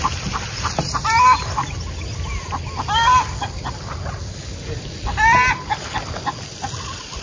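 A chicken calling from time to time: a short squawking call repeated about every two seconds, with faint short clicks between calls.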